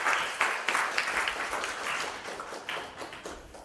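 Audience applauding, starting all at once and slowly thinning out toward the end.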